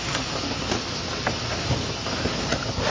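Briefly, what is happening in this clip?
Cartoning and case-packing line running, with a Combi case erector and sealer and conveyors making a steady mechanical rattle and air hiss, and scattered knocks from cartons and cases.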